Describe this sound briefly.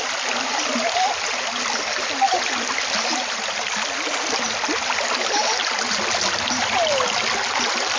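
Shallow stream running over stones, with splashing and trickling as a plucked chicken is rinsed by hand in the current.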